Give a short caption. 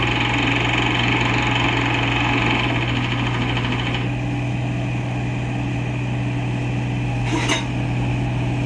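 Kubota U25-3 mini excavator's three-cylinder diesel running steadily while the hydraulics work the boom, arm and slew.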